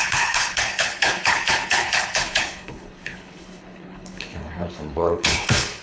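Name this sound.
hammer and chisel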